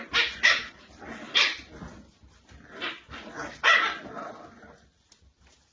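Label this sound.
puppy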